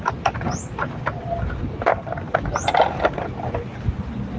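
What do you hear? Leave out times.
Hard plastic toy parts clicking and knocking as they are handled and fitted together.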